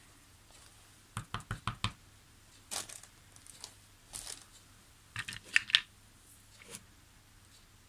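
Small wooden-block alphabet stamps knocking and clicking against the table, ink pad and their wooden box as a letter stamp is picked out, inked and pressed onto a paper strip. A quick run of light taps comes about a second in, and the sharpest clicks about five and a half seconds in.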